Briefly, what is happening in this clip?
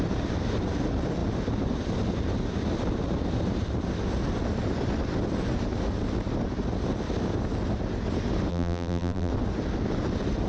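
Steady rumbling wind buffeting on the microphone, mixed with road and tyre noise, from a car driving at highway speed.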